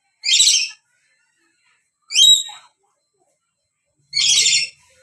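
Dusky lory giving three short, shrill calls about two seconds apart.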